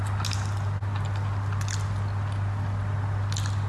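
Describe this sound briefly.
Close-up eating sounds: fried dal poori torn apart by hand and pressed into wet potato curry, with a few short crackles, soft squishes and chewing. A steady low hum sits under it all.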